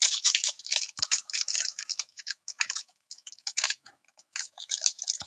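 Foil wrapper of a Topps trading-card pack crinkling and crackling as it is handled and torn open by hand, a run of irregular quiet crackles with a brief pause near the end.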